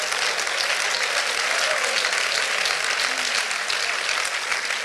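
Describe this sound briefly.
Church congregation applauding.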